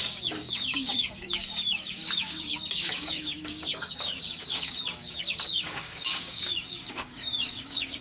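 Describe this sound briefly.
Chickens clucking, with a near-continuous stream of quick, high, falling chirps, and a few sharp metal clinks of a spatula against a wok and an aluminium pot.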